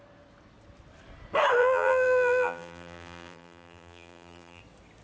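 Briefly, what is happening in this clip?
Indian pariah dog (INdog) giving her typical "snake call", the warning she raises when a spectacled cobra is near.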